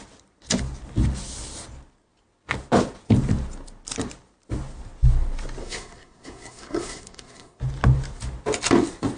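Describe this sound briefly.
Hands tearing the plastic shrink-wrap off a trading-card hobby box and opening its cardboard lid and inner packing: crinkling, rustling and soft thunks in irregular bursts with short pauses between them.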